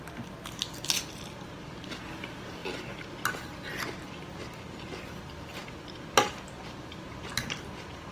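Close-up chewing of a mouthful of crisp salad lettuce, with scattered crunches and small clicks, among them fork contact with the plate; the sharpest click comes about six seconds in.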